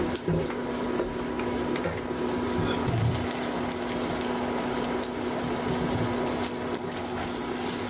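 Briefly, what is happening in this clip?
Pork being stir-fried in a frying pan, with a utensil repeatedly stirring, scraping and clinking against the pan, over a steady hum.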